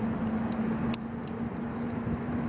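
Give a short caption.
Riding noise of a bicycle on a road: wind rushing over the microphone and tyre rumble.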